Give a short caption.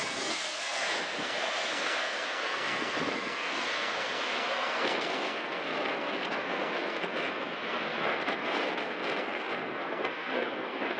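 The four Rolls-Royce RB211 turbofans of a British Airways Boeing 747-400 whine as the airliner lands and passes.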